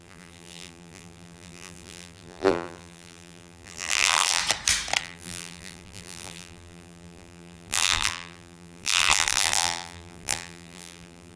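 Clicks and clacks from an H&K P7 M13 9mm pistol being handled and its parts worked by hand: a single knock, then three short bursts of rapid clicking and one last sharp click.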